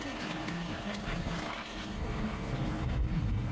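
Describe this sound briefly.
Steady hum of a fishing boat's engine and line hauler as the crab line is pulled aboard over the rail, with scattered clicks and knocks from the line and gear.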